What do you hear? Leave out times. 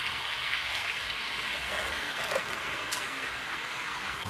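Steady trickle of running water in a round fish tub.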